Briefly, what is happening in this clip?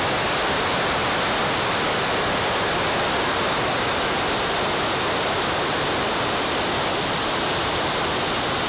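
Loud, steady rushing hiss of a model jet's turbine (a JetCat) heard from a camera mounted on the airframe in flight, close behind the engine pod, mixed with wind rushing over the camera.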